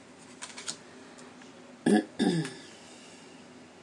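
A few light taps of tarot cards set down on a glass tabletop, then two short, throaty vocal sounds from the woman about halfway through, the second falling in pitch.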